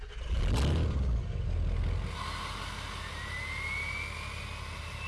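Truck engine revving: a heavy low rumble, loudest for the first two seconds, then settling into a steadier run as a high whistle climbs slowly in pitch.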